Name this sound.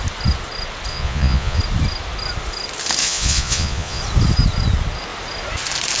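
insect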